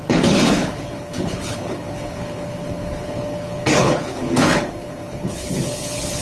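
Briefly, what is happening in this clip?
Dishes and a pan knocking and clattering in a stainless-steel kitchen sink, about a dozen sharp irregular knocks.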